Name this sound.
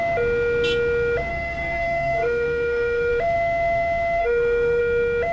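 crossing alarm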